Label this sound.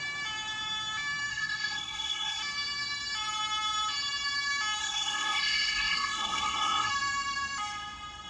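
siren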